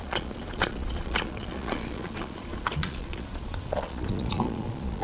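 Close-miked chewing and wet mouth clicks, a few sharp clicks a second. Near the end come softer, lower sounds of sipping and swallowing from a glass.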